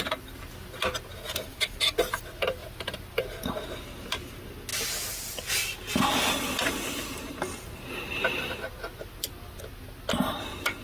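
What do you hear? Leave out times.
Small clicks, taps and rustling of hands fitting an M.2 NVMe SSD into a motherboard's M.2 slot inside a PC case, with a few sharper clicks as the drive is pressed into place. A faint steady low hum runs underneath.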